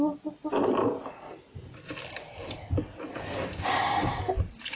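Homemade slime being squeezed and kneaded by hand on a tabletop, with scattered soft squishing noises, the strongest about four seconds in. A short vocal sound comes in the first second.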